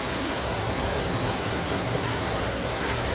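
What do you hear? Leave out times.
Steady rush of water pumped in a thin sheet up the ride surface of a FlowRider sheet-wave machine.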